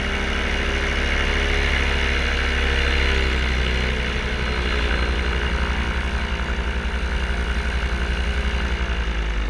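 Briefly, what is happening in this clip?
Paramotor engine and propeller running steadily in flight.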